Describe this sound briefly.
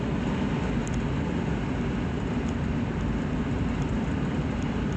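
Steady cabin noise of a Ford Explorer cruising along a road: engine hum and tyre and wind noise, deep and even throughout.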